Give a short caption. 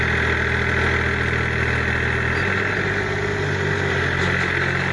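Kubota compact tractor's diesel engine running steadily at low speed.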